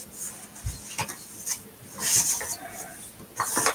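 Paintbrush stroking wet paint across a paper journal page: faint, intermittent swishing and scratching strokes.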